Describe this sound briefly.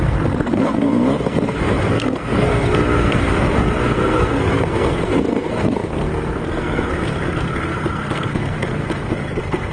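2001 Honda CR250's 250cc two-stroke single-cylinder engine, fitted with a Steahly 10 oz flywheel weight, revving up and down over and over under changing throttle, heard from a helmet camera.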